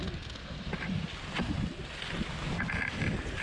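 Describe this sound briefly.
Wind buffeting the microphone in a steady low rumble, with scattered light clicks and scrapes.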